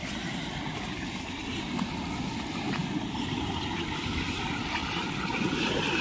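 Steady rush of water running through a narrow channel out of a paddy field, growing slightly louder toward the end.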